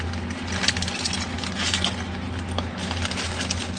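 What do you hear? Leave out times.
Small wooden kit parts handled and set down on a plastic-covered work surface: faint, scattered light clicks over a steady low hum.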